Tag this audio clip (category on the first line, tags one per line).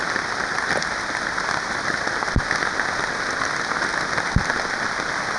Soundscapes > Nature
artistic-intervention
phenological-recording
sound-installation
raspberry-pi